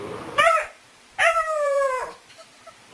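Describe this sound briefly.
Bluetick coonhound puppy barking and howling in a few separate calls.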